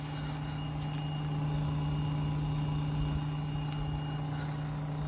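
Residential outdoor air-conditioner condenser units running in cooling mode: a steady compressor hum under the whoosh of the condenser fans, getting louder about one and a half seconds in.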